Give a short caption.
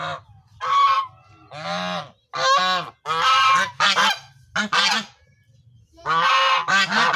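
Several white domestic geese honking repeatedly, loud calls one after another.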